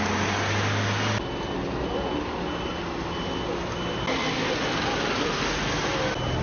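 Idling heavy-vehicle engine with a steady rush of road noise, and a short high warning beep repeating about twice a second. The engine hum is strongest at the start and again near the end, and the sound changes abruptly about one and a half seconds in.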